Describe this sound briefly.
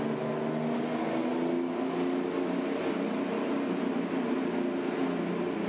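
GMC RTS city bus's Detroit Diesel 6V92 two-stroke V6 diesel running hard as the bus accelerates away.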